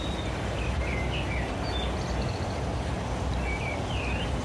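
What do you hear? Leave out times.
Steady splashing of a small waterfall spilling into a koi pond, with short bird chirps over it several times.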